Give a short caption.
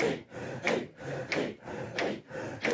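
A group of men performing a Sufi 'imara dhikr.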